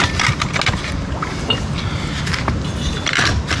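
Thin wooden shims clattering and knocking as they are set under a steel jacking tool on concrete: scattered light clicks, with a louder cluster of knocks near the end.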